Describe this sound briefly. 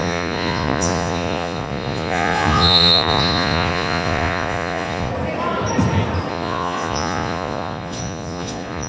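Players' and spectators' voices in a large echoing basketball gym, with a basketball bouncing on the hardwood floor.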